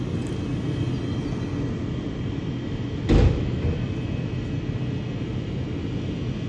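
Steady low rumble of background noise with a single loud thump about three seconds in.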